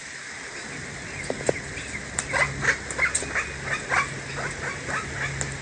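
Sulphur-crested cockatoo cracking seed at a tray feeder: faint, irregular clicks and crackles, several a second, starting about one and a half seconds in.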